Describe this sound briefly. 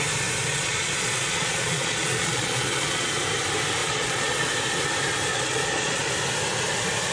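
Narrow-gauge steam tank locomotives running on sugar-mill tracks, with steady steam hiss and running noise.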